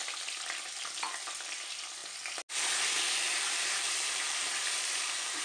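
Chopped tomatoes sizzling in hot oil and cumin seeds in a kadai, stirred with a wooden spatula. The sizzle breaks off for an instant about two and a half seconds in, then comes back louder.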